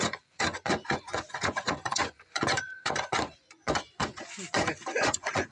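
Metal putty knife chipping and scraping thick body filler off a car's fender: rapid sharp clicks and knocks, several strokes a second, as the blade breaks the hardened filler away from the panel.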